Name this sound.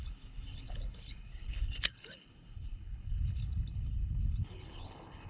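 wind noise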